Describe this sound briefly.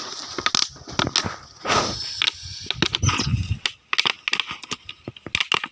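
Clear plastic bottle handled and its screw cap worked open.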